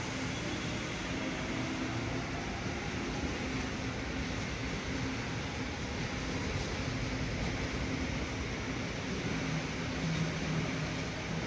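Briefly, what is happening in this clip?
Seoul Line 1 electric commuter train pulling out and accelerating away.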